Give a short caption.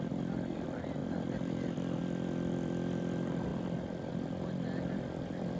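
Small single-cylinder motorcycle engine running at a steady cruising speed while riding, with wind and road noise rushing over the microphone.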